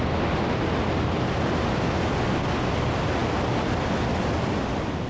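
Steady rush of ocean surf and wind, fading out near the end.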